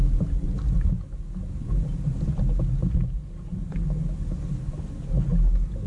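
Low, uneven rumble aboard a fishing boat at sea, with a few light knocks.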